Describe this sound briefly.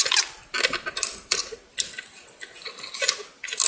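Clicking and clattering of a plastic laptop case being handled and screwed: the laptop is turned over and its bottom-case screws are driven back in with a small screwdriver.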